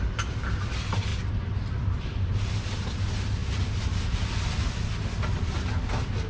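Outdoor street ambience: a steady low rumble of passing traffic mixed with wind buffeting the microphone, with a few faint clatters.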